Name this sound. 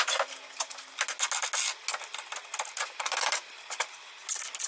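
miter saw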